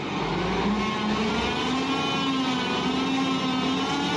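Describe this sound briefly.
Diesel engine of a CAT Kress slag pot carrier running.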